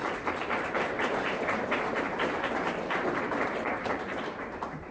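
Audience applauding, many hands clapping densely, dying away near the end.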